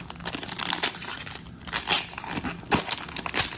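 Foil trading-card pack being torn open and crumpled by hand: a dense run of crinkling and crackling with a few louder crackles.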